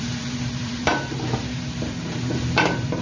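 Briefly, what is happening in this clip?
Chopped tomatoes, green chillies and ginger sizzling in hot oil with fried onion and garlic while being stirred.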